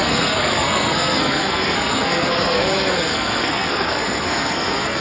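Fast-flowing floodwater rushing as a steady, dense noise, with a faint wavering tone briefly in the middle; it cuts off suddenly near the end.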